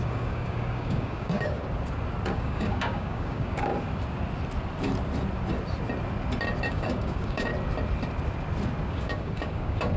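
Scattered metal clinks and knocks as hand tools and valve parts are handled on a Godwin dewatering pump's non-return valve housing, over a steady low hum.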